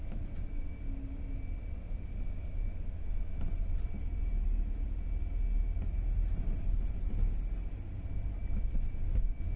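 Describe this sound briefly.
Intercity coach bus running: a steady low rumble with a faint, steady high whine above it.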